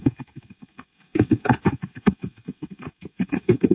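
Typing on a computer keyboard: quick runs of keystrokes with short pauses between them as an address is entered.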